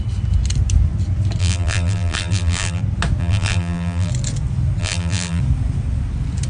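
Wooden stick knocking on an oyster nut (kulekula) held against a clay pot to crack its hard shell: a run of five sharp knocks about half a second apart, then one more a little later. Fainter small clicks and scrapes of nuts being handled and peeled go on around them.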